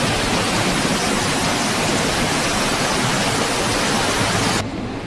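Tall indoor waterfall: a steady, loud rush of falling water and spray. It cuts off suddenly near the end, leaving a much quieter hiss.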